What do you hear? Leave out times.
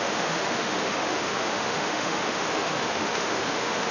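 Steady rain falling: an even, unbroken hiss with no thunder.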